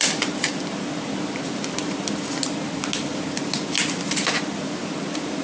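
A few faint, sharp clicks and taps from hands handling small crafting supplies while taking a glue dot from its pack. Some come just after the start and more come two and a half to four seconds in, over a faint steady hum.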